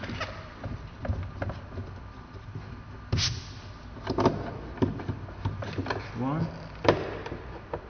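Scattered clicks and knocks of a Torx T20 screwdriver and screws against a BMW X1's plastic door panel, the sharpest about three and six and a half seconds in, with a short rising squeak just before the second.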